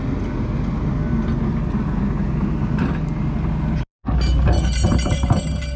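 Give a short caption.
Excavator diesel engine running steadily.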